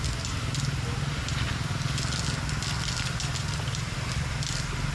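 Water spinach plants being uprooted and gathered by hand: leaves and stems rustling, with scattered crackles and small snaps, over a steady low rumble.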